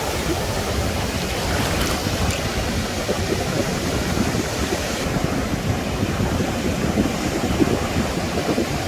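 Surf washing up the beach, with wind buffeting the microphone. Near the end the wash drops away and a bird gives a couple of short chirps.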